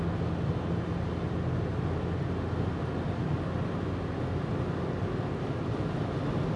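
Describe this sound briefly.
Cabin noise of a 2012 Volkswagen up! cruising at speed: steady road and wind noise over the drone of its 1.0-litre three-cylinder petrol engine.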